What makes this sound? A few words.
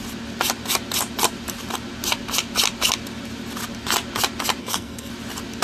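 ink pad on paper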